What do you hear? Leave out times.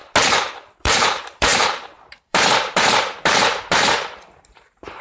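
Pistol shots fired through a practical shooting stage.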